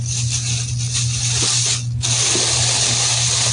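Plastic shopping bag rustling and crinkling as items are handled inside it, louder from about halfway through, over a steady low hum.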